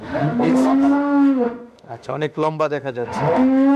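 Holstein Friesian cattle mooing: one long, steady call starting about half a second in and lasting over a second, and a second long call beginning near the end.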